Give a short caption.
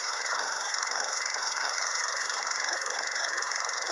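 Hyundai Solaris 1.4-litre G4LC 16-valve four-cylinder petrol engine idling steadily, with a fast, even mechanical ticking from the top of the engine.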